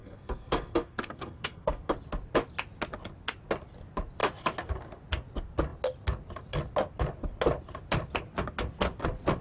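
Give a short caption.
Cups tapped, slapped and knocked on a tabletop in the cup-game rhythm.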